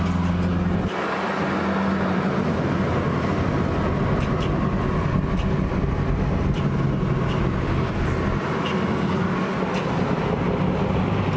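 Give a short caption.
Car engine and road noise heard from inside a moving car.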